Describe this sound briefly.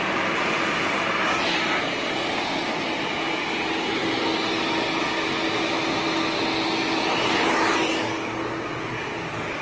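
Handheld hair dryer blowing steadily, a constant rush of air with a steady motor hum, used to dry hair straight over a round brush.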